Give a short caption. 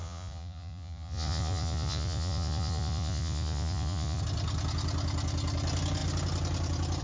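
V8 engine of a rock-crawling Jeep Wrangler revving hard under load as it climbs steep rock.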